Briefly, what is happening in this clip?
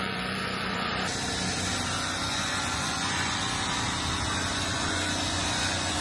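Handheld electric angle polisher with a buffing pad running steadily against an aluminum semi-truck wheel, its motor giving a steady whine.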